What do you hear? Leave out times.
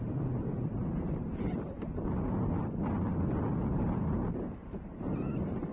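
Wind buffeting the microphone of a moving e-bike, with tyre rumble from the concrete path and cars passing on the road alongside. The noise swells and eases in long waves, with a few brief knocks from bumps.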